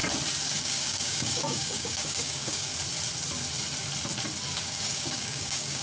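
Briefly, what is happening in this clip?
Sliced onions sizzling steadily in hot oil in a kadai, stirred with a wooden spatula that scrapes and clicks against the pan now and then.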